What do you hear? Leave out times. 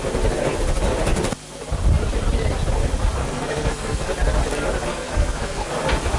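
Indistinct murmur of voices under a steady rumbling noise.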